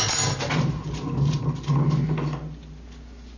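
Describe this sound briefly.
Metal clinks and rattles of a wrench and spindle parts as a sanding drum is fitted and its nut tightened on a spindle sander's spindle, irregular and in short spells with pauses between.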